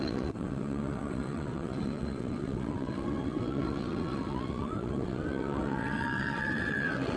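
A TOGO steel roller coaster train running along its track, giving a steady, loud rumble. Faint high sounds waver up and down in the second half.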